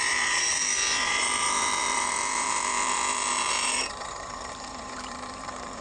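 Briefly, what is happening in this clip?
Small bench grinder's thin wheel grinding the edge of a carbide-tipped planer blade: a loud, high-pitched grinding hiss. It comes in three long spells, and between them it drops to a quieter steady running as the blade comes off the wheel.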